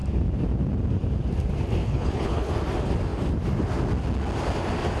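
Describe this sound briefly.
Strong storm wind buffeting the microphone.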